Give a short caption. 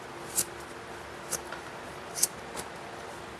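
A plastic glue spreader being wiped clean with a tissue: a handful of short, crisp rustles and clicks, over a faint steady hum.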